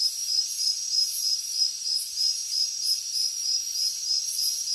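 Insects chirping: a steady high-pitched trill pulsing about three times a second.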